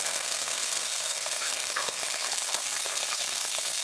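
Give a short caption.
Coconut oil going into an overheated nonstick wok. A few knocks from the spoon come first.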